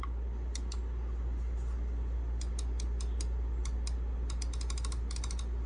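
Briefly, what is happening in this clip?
Razer DeathAdder V2 Mini gaming mouse clicking in quick runs: its optical-switch main buttons, scroll wheel and thumb side buttons pressed by hand, over a steady low hum.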